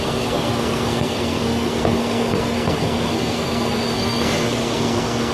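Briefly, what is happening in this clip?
Vacuum cleaner running steadily with a crevice tool, a constant motor hum topped by a thin high whine. Scattered sharp clicks and crackles come as bits of debris are sucked up off the shag rug.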